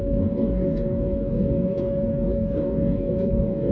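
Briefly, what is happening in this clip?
Airbus A321neo cabin noise while taxiing after landing: a steady low drone of the idling engines and cabin air with a constant mid-pitched whine over it, and a few faint clicks.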